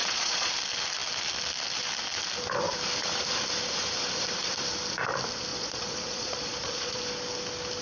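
Sweet corn cakes sizzling as they fry in oil in a pan, the hiss easing off slightly. Two short clatters of utensils against the pan come about two and a half and five seconds in, and a faint steady hum comes in around the first of them.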